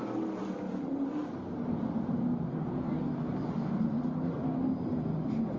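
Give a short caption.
Stadium Super Trucks' engines roaring and revving as the trucks race past, the pitch rising and falling throughout.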